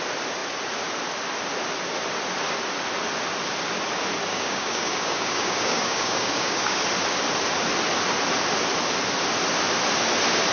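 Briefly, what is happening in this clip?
Ocean surf washing in over a rocky shore during a south swell.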